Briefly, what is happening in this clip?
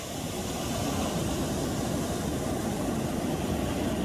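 Ocean surf breaking on a sandy beach: a steady rush of waves and foam that swells and eases.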